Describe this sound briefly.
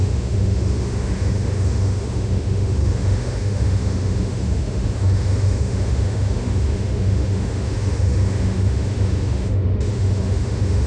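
Compressed-air spray gun hissing steadily as it sprays a glass coating onto the car's paint, over the steady hum of the paint booth's ventilation fans.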